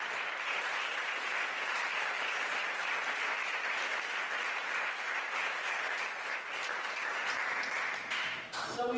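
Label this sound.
applause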